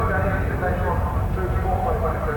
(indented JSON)
{
  "title": "Unnamed Road, Derby, UK - british motorcycle grand prix 2006 ... 125 race ...",
  "date": "2006-07-02 11:00:00",
  "description": "british motorcycle grand prix 2006 ... 125 race ... one point stereo mic to mini disk ...",
  "latitude": "52.83",
  "longitude": "-1.37",
  "altitude": "81",
  "timezone": "Europe/London"
}